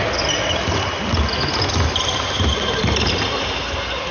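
Basketball being dribbled on a hardwood court, bouncing roughly twice a second, with sneakers squeaking on the floor now and then.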